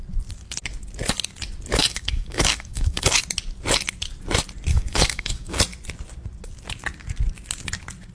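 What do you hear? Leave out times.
ASMR lotion sounds: hands slick with lotion rubbed and squeezed together close to the microphone, making irregular sticky clicks.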